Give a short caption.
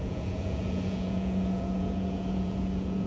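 Airliner engines running: a low rumble with a few steady humming tones that drift slowly upward in pitch.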